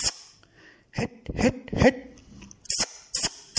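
A Great Dane and a mastiff-type dog play-wrestling: about eight short, sharp snorts and huffs, with two brief grunts about one and a half seconds in.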